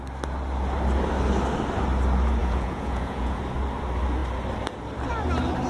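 Steady low rumbling outdoor background noise, with a sharp click near the start and another about four and a half seconds in.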